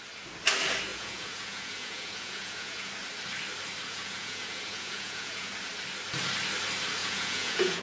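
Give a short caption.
Steady hiss of water running from a bathroom tap.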